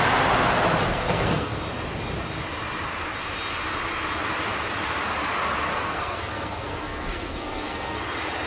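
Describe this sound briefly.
Jet engines of a widebody cargo airliner running at takeoff power. It is a continuous rumble and roar that swells and fades several times, with a faint high whine over it.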